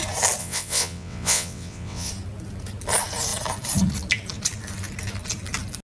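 Close-up wet eating sounds of boiled crayfish: the meat being sucked and chewed, with short irregular crackles of shell being pulled apart by hand. The sound cuts off abruptly near the end.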